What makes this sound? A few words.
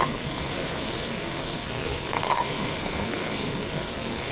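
dog chewing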